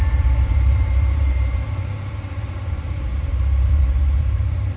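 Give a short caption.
Wind buffeting the microphone.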